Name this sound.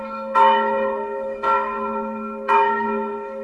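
church bell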